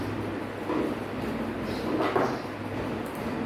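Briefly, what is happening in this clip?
Hand-handling noise at a wiring bench.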